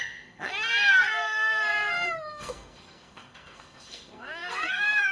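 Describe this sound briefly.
Two cats meowing and yowling at each other in a long back-and-forth series of drawn-out calls that rise and fall in pitch.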